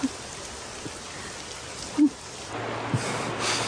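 Steady rain falling, heard as an even hiss, with one short low sound about two seconds in. Near the end the rain gives way to a different background, with two breathy puffs.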